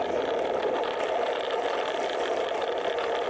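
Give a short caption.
Plastic toy articulated bus pushed by hand along a concrete wall top.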